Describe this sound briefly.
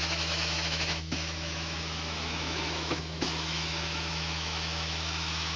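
Carpet-cleaning extraction wand, a TMF swivel wand with a 14-inch head, drawn across carpet under steady vacuum suction with the hiss of the spray, with a low steady hum under it. The sound is broken briefly by a few short clicks or dips as the wand is worked.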